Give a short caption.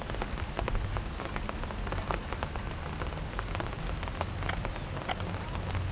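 Rain falling steadily, a constant hiss scattered with the irregular ticks of individual drops.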